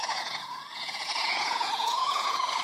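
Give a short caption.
A radio-controlled truck's motor whines as the truck drives.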